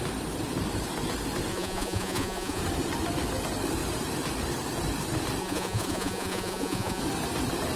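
Steady rush of water spilling over the top of canal lock gates, mixed with wind rumbling on the microphone.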